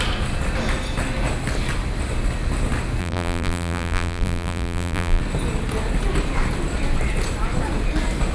Songshan Airport Station, Taipei city - MRT stations